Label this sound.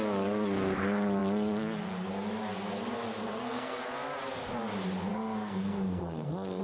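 rally car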